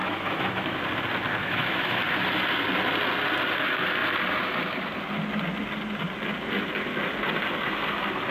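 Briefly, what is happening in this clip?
N gauge model train running on the layout: a steady small-motor whir with a rattle of wheels on the track.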